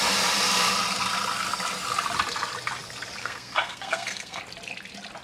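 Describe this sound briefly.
Kitchen tap turned on, water running into a stainless-steel sink.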